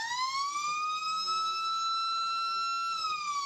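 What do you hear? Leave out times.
Morning wake-up siren switched on at a wall switch: after two faint clicks.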